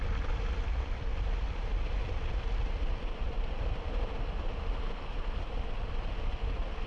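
Loud, steady wind rush on the microphone while riding a Suzuki Bandit motorcycle at road speed, with the bike's engine running underneath.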